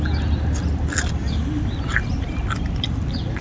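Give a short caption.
A person chewing a freshly deep-fried breaded mozzarella fry, with many small, irregular mouth clicks and crunches over steady low background noise.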